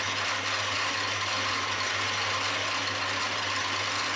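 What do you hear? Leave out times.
Milling machine running steadily, its spindle turning a small end mill that cuts the port into a model engine cylinder's valve seat face. It is a constant low hum with a steady whine over it.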